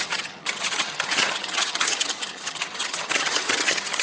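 A clear plastic bag holding multimeter test leads crinkling and crackling in the hands as it is handled, in an irregular run of small crackles.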